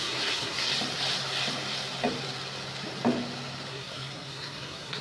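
Onion-tomato masala sizzling in oil in an aluminium karahi, the sizzle dying down with water just added. A wooden spoon stirs it and knocks twice against the pan, about two and three seconds in.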